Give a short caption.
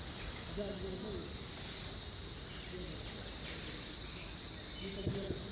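Steady, high-pitched insect chorus droning without a break, with faint voices in the distance.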